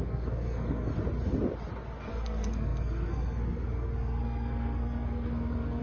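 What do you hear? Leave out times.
Heavy earthmoving machine's diesel engine running steadily under work.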